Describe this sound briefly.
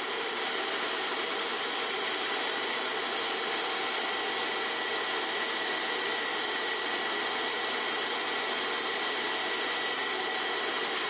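Dumore toolpost grinder's electric motor running steadily at speed, an even whirr with a thin high whistle, while its grinding wheel is dressed against a diamond nib.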